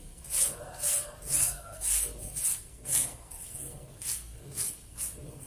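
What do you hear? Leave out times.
A rug being scrubbed by hand on a wet concrete floor.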